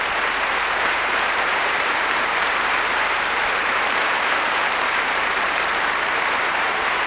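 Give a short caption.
Large theatre audience applauding, a steady, sustained ovation of many hands clapping.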